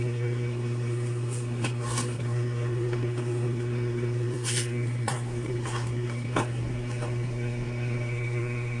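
Plastic junction-box cover being handled and pressed onto a wired box, with scattered light clicks and taps and one sharper click about two-thirds of the way through, over a steady electrical hum.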